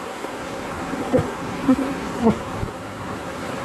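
A honey bee swarm buzzing steadily as it marches into a hive, with three short thumps in the middle, the last the loudest. The buzz breaks off sharply near the end.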